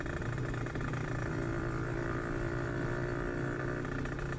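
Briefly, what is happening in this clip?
Motorcycle engine running under way.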